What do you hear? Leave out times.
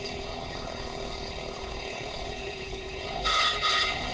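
Heavy street traffic heard from a motorcycle: a steady rumble of engines.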